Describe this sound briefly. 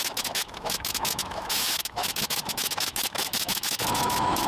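Compressed-air gravity-feed spray gun hissing as it sprays clear coat, in many short spurts as the trigger is worked.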